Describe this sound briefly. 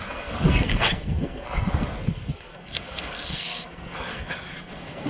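Handling noise as a spinning rod and reel is picked up off a dock and readied to cast.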